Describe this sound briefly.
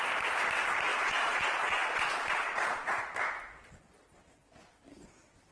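Audience applauding.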